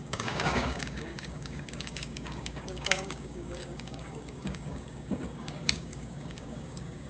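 Crinkling and rustling of a small plastic Shopkins blind-bag wrapper being handled and picked open by hand, with a couple of sharp crackles about two and a half and five and a half seconds in.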